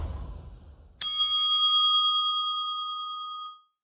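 A rushing noise fades out over the first second. Then, about a second in, a single bright bell ding strikes and rings steadily for about two and a half seconds before it cuts off.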